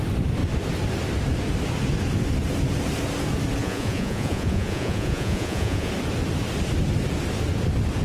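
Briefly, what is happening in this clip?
Wind buffeting the microphone over the steady wash of surf on the shore.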